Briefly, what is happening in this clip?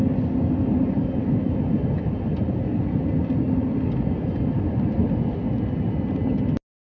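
Steady noise of an Airbus airliner's turbofan engines and rushing airflow heard inside the cabin in flight.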